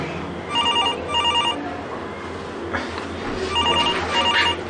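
Telephone ringing in a double-ring pattern: two short trilled rings about half a second apart, the pair coming twice, once about a second in and again near four seconds.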